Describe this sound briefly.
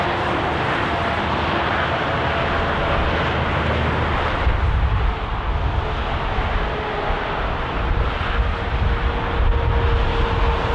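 Boeing 777's twin jet engines passing close by.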